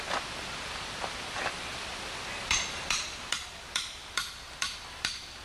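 A hammer striking the back of a hatchet set into the end of an upright log, driving the blade in to split the log. A few light taps, then seven hard, ringing metal-on-metal blows in quick, even succession, a little over two a second.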